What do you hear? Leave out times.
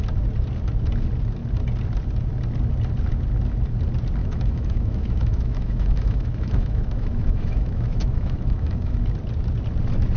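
Steady low rumble of a car driving on a wet road, heard from inside the cabin.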